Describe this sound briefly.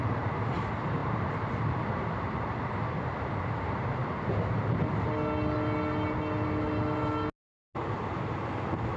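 Passenger train running on the rails, heard from aboard: a steady rumble and rattle of the wheels and coach.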